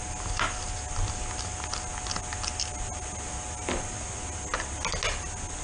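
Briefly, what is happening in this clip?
A hand Torx screwdriver clicking and scraping against screws in the metal casing of a Bafang M600 mid-drive motor as they are undone.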